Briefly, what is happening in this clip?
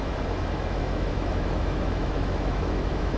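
Wood lathe running with a steady low hum.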